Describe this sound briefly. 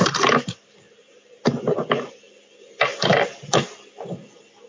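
Irregular thunks and knocks of things being handled at a desk, heard through a video-call microphone.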